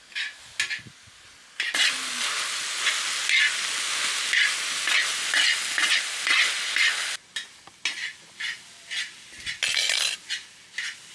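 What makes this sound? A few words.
spoon in bowl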